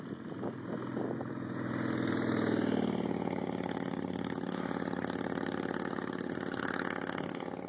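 Motorcycle passing by on the road: its engine grows louder as it approaches and is loudest about two and a half seconds in as it goes past.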